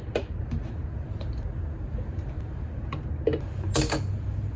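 Small clicks and taps of a plastic single-serve blender cup and its screw lid being handled, then a glass jar, with a sharper clink about three and a half seconds in as a metal straw goes into the jar. A low steady hum lies underneath.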